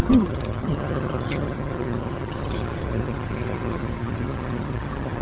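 Steady low rumble of wind buffeting the microphone, with a brief vocal sound just after the start and a few faint clicks.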